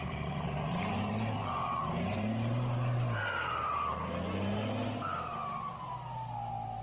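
Diesel dump truck with a loud aftermarket exhaust, revving hard three times as it pulls through the mud. The engine note climbs with each pull, and a whistling tone glides down after each one.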